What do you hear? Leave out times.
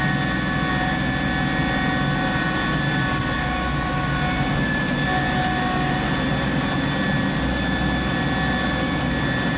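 Tractor engine and PTO-driven snowblower running steadily under load while throwing snow, heard from inside the cab: a constant low engine drone with a steady high whine over it.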